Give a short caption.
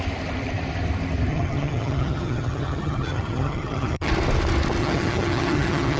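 Yamaha 115 outboard motor running with the boat underway, a low rumble mixed with the rush of wind and water.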